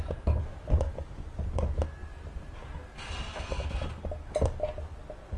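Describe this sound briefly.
Scattered knocks and clicks of microphone stand and instruments being handled while a band sets up, over a steady low hum.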